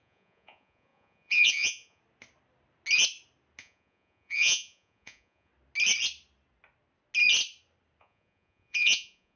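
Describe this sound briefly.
Masked lovebird calling.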